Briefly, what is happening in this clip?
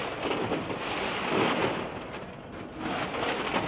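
Gas leaf blower's small two-stroke engine running steadily at high speed.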